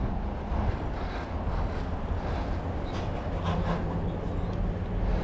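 Wind and tyre noise from a bicycle rolling along the road, picked up by a handlebar-mounted action camera, over a steady low hum, with a few faint clicks.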